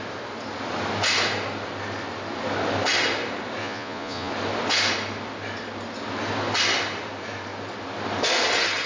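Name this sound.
barbell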